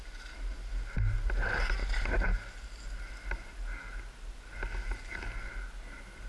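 Downhill mountain bike being ridden over a rough dirt track, with steady wind rumble on a helmet-mounted camera. About a second in there is a sharp knock, then a second of louder clattering as the bike rattles over bumps, and a single click a little later.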